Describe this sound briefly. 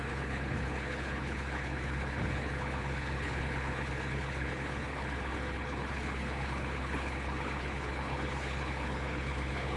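Steady low drone of a heavy diesel engine running at low revs: a new Scania-chassis Marcopolo G7 1800 DD double-decker coach creeping along as it maneuvers.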